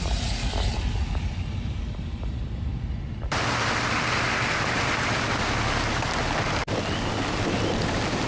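Steady heavy rain hissing, starting suddenly about three seconds in after a low rumble.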